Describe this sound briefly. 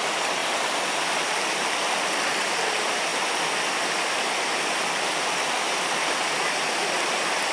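Shallow rocky stream flowing over stones: a steady rush of running water.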